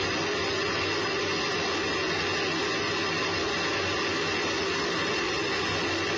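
Steady roar of a Space Shuttle solid rocket booster in powered ascent, heard through a camera mounted on the booster: the motor burning and the rush and rattle of flight, with a few steady tones running through the noise.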